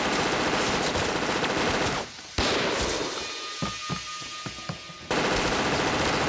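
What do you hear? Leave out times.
Rapid automatic gunfire from a submachine gun in a dramatized indoor gunfight.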